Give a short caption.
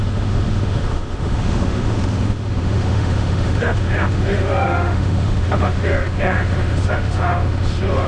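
Harley-Davidson Heritage Softail's V-twin engine running steadily at highway cruising speed, with wind rushing over the microphone.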